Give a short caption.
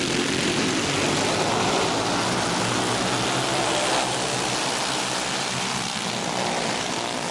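A pack of alcohol-burning dirt-track racing kart engines at high revs, a steady drone of many small engines together.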